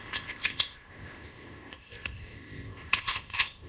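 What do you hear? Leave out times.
Small steel parts clicking and scraping against a Smith & Wesson 916A shotgun receiver as the cartridge cut-off is worked back into place inside it: scattered light metallic clicks.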